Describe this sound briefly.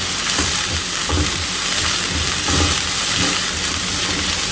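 Sliced onions sizzling in hot coconut oil in a non-stick pan, stirred with a spatula. Steady high sizzle.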